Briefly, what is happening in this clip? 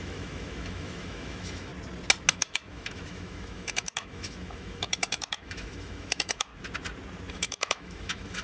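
A run of workshop tool sounds: a drill press boring into a wooden board.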